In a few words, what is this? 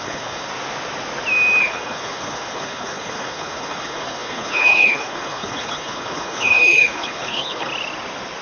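warbler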